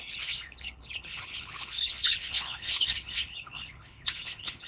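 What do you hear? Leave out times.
Budgerigars chattering: a continuous stream of quick chirps, squeaks and warbling trills with no pause.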